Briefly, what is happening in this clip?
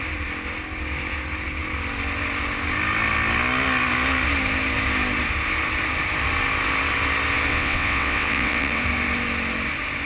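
Suzuki DR-Z400 single-cylinder four-stroke dirt-bike engine pulling under way, its pitch rising and dropping again and again as the rider accelerates and shifts gears. Wind rushes steadily over the microphone.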